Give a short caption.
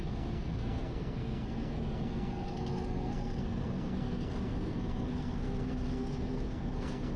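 Scania OmniCity city bus heard from inside the passenger cabin: the engine runs steadily with a deep hum.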